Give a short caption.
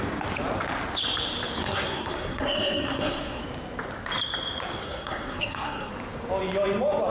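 Table tennis balls clicking off bats and table, in quick irregular runs of ticks during rallies with gaps between points, ringing in a large sports hall. Voices carry in the hall.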